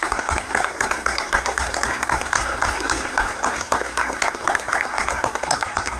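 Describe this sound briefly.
Audience applauding.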